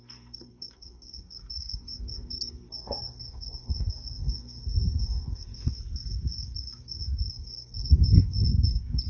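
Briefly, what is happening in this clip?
Crickets chirping in a steady, high-pitched pulsing chorus.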